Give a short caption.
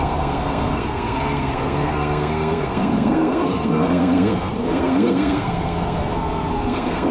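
Motorcycle engine running under way, the revs climbing and dropping again and again as the throttle is opened and closed through the gears.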